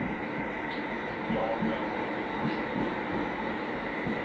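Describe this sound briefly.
Tram running along street track, heard from inside the front of the car: a steady rolling noise of wheels on rail with a constant whine held throughout.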